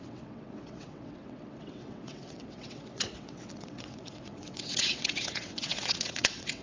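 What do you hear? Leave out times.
A foil-wrapped 1996-97 Topps basketball card pack being torn open.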